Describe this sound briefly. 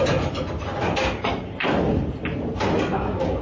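Pool balls clacking and a cue striking the cue ball: several sharp clicks scattered through.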